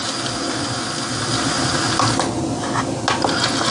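Panasonic RQ-NX60V personal cassette player rewinding a tape, a faint, very quiet whir of the tape mechanism. In the second half come several light clicks as the mechanism switches from rewind to play.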